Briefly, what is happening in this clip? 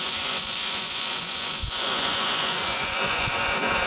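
Electric welding arc burning steadily on steel.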